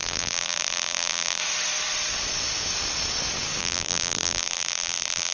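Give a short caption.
A metal scraper pushing dried grit off a rusted steel shovel blade in several short scraping strokes.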